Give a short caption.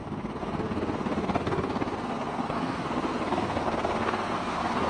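US Coast Guard MH-60 Jayhawk helicopter hovering low over water.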